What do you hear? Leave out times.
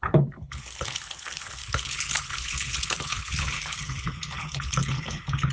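A few light clatters as pomegranate seeds are tipped into a hand-cranked metal meat grinder.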